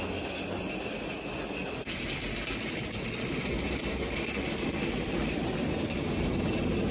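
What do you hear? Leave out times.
Live-steam model Shay locomotives running with a heavy freight train.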